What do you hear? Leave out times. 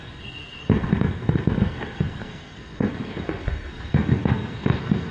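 Aerial firework shells bursting in rapid clusters of bangs and crackles, with short quieter gaps between the volleys.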